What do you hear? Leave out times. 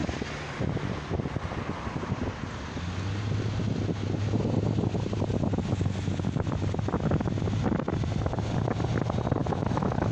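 Road and wind noise with engine hum from a moving vehicle, recorded from on board. It drops markedly about half-way through as the vehicle slows.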